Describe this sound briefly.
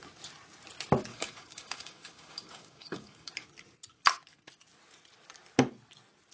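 Cosmetics and clothing being handled up close: rustling, small clicks and taps of containers.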